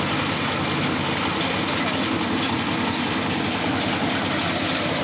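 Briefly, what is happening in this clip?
Engine-driven areca nut dehusking machine running steadily, a continuous dense mechanical noise with an even engine hum beneath.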